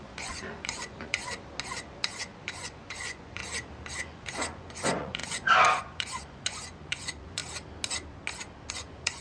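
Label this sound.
rasp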